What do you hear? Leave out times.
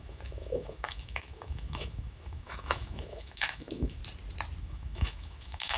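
African grey parrot cracking sunflower seeds and other seed mix with its beak: a scatter of short crunches and clicks, with a few louder cracks.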